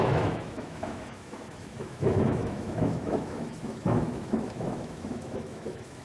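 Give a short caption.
Thunderstorm sound.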